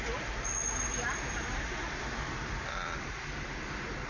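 Steady low rumble of a car's engine and tyres heard from inside the cabin while driving on a city road.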